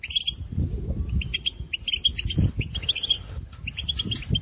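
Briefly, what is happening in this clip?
European goldfinch twittering ('batbata'): quick runs of short chirps and trills in bursts, the excited chatter played to stimulate a goldfinch to sing.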